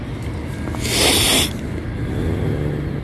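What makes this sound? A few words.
tram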